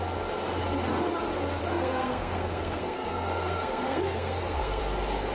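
Eureka Forbes robot vacuum-mop running: a steady whir from its suction fan and side brushes as it drives across a hard floor. Its low hum drops slightly in pitch about five seconds in.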